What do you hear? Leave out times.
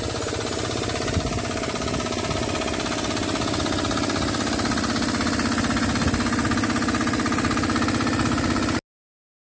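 Small stationary engine of a homemade cart-mounted orchard blower-sprayer running steadily, with a fast, even chugging beat over the rush of the blower's air.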